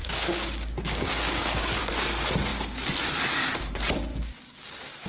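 Tissue paper rustling and crinkling as it is pulled out of a cardboard shoebox, with a single sharp knock about three and a half seconds in.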